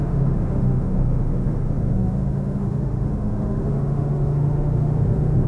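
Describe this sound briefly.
Car engine and road noise from inside the cabin while driving, a steady low hum whose engine note drifts up and down with speed.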